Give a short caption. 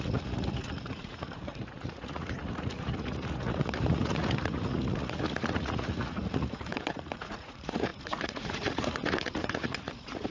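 YT Industries Capra AL Comp mountain bike descending a rocky trail at speed: tyres rolling over loose stones, with frequent sharp knocks and rattles from the bike, under steady wind rush on the microphone.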